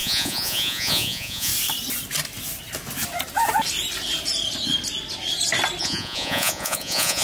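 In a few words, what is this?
birds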